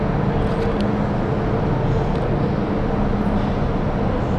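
MTR M-Train electric multiple unit pulling out of an underground station platform: a steady low rumble from the train's running gear and traction equipment, with a faint steady hum.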